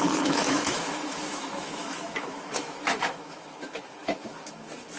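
Water pouring into a steel pot of sugar, tailing off about a second in, then a silicone spatula stirring and scraping the wet sugar against the pot, with a few sharp taps on the pot around the middle.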